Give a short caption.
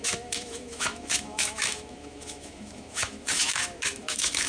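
A deck of cards being shuffled by hand.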